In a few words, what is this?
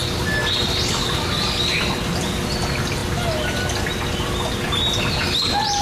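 monkey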